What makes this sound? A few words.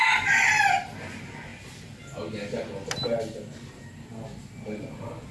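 rooster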